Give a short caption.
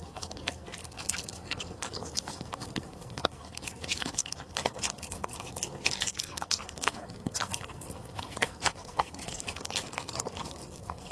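A corgi chewing and biting its food, with many sharp, irregular crunching and smacking clicks throughout.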